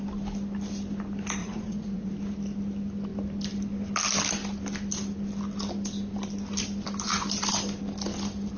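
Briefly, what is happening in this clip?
Close-miked eating by hand: small wet chewing and lip-smacking clicks.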